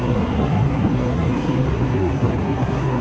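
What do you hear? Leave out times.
City street traffic: a steady rumble of engines and tyres.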